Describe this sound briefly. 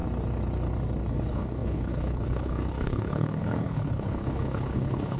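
Small motorcycle engine running while riding through city traffic, its note stepping up and down a few times with throttle and gear changes.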